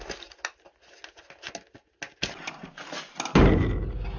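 Plastic wire-harness connectors on a dryer's front panel being worked apart by hand: scattered small clicks and rattles, then a loud thump with a low rumble about three and a half seconds in.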